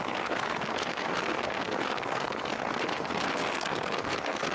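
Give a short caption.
Steady rush of wind and tyre noise from a moving motorcycle on a wet road, picked up by an action camera's microphone, with dense fine crackling over it.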